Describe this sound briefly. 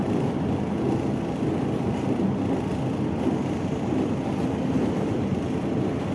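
Cabin noise of a ZiU-682G trolleybus under way: the electric traction motor whining up and down in pitch over a steady road rumble, with knocks and rattles from the body.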